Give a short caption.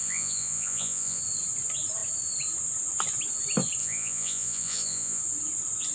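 Steady high-pitched drone of insects.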